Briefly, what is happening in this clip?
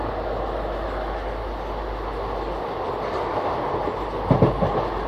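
Passenger train running at speed, heard from on board at the side of a coach: a steady rolling rumble and rush of air, with a few brief louder knocks.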